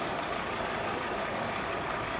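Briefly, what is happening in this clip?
A vehicle engine idling steadily, an even rumble that does not change.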